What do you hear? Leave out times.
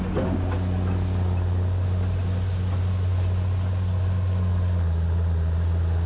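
Steady low drone of a John Deere 9300 four-wheel-drive tractor's diesel engine pulling a deep ripper under load, over the noise of the ripper shank tearing through soil and corn-stalk residue.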